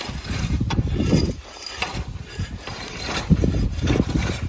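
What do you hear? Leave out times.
Hand-pushed cycle weeder dragging its blade through dry, clumpy soil to uproot weeds: a scraping, clattering sound with many small clicks, swelling and fading unevenly with each push.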